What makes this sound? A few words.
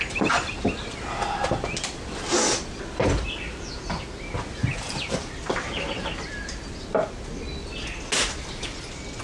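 knocking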